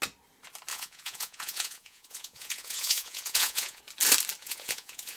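Foil wrapper of a Panini Mosaic football card pack being crinkled and torn open by hand, a run of crackling rips with the loudest tear about three and a half seconds in.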